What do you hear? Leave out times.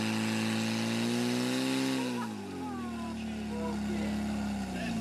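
Portable fire pump engine running steadily.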